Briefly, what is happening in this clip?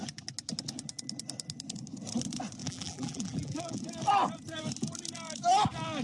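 A man's voice groaning and crying out in pain without clear words, close to a body-worn microphone.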